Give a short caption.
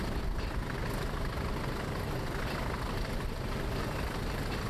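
A heritage railway locomotive working under power, loud and clattering.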